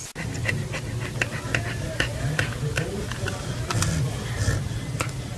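A short hiss, then irregular clicking and sucking noises from a dog mouthing a pacifier, over a low steady hum.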